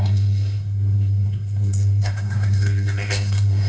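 Hands and a knife working a skinned rabbit carcass: short scraping, tearing and clicking sounds, bunched together about two to three and a half seconds in, over a steady low hum.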